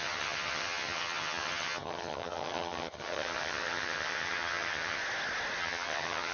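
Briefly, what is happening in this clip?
Amateur nitro-fuelled rocket engine firing on a static test stand: a loud, continuous rushing noise.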